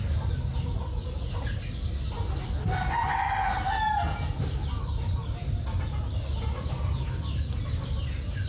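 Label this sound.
chicken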